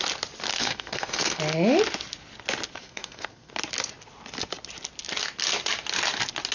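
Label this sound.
plastic bag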